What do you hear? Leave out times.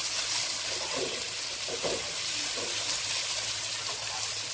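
Boneless chicken sizzling in hot oil with fried onions and garlic in a nonstick wok.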